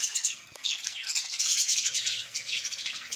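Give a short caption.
A colony of budgerigars chattering and chirping together in a dense, continuous high twitter.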